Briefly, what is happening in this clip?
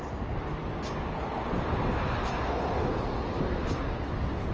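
Wind rushing over the microphone with road rumble from a bicycle ride at speed, steady and loud.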